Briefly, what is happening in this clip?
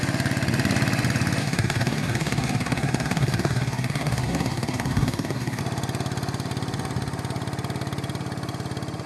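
Two-wheel hand tractor's single-cylinder diesel engine running steadily as it works a flooded rice paddy.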